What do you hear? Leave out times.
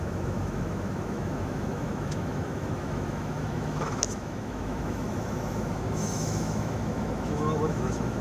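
A car driving at low speed: a steady engine and road hum.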